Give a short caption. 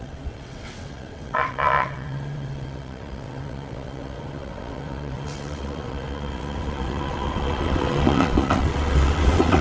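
Kinkisharyo P3010 light rail train pulling into a station, its wheels rattling and squealing on the rails as it passes close by and slows.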